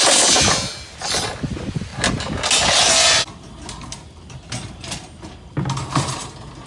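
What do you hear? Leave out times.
Steel reinforcing bar being worked by hand.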